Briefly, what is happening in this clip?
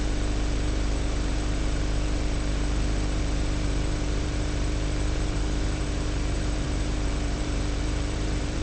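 Steady hiss with a constant electrical hum and buzz and no other events: the unused audio track of a VHS tape recording.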